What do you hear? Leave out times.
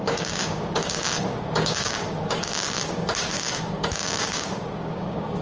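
MIG welder laying a quick run of about ten short tack welds along a car body seam, each a brief crackling burst.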